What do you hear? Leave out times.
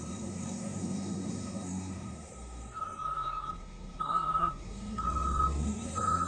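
Caterpillar 950 wheel loader's diesel engine running and revving up and down as the machine works.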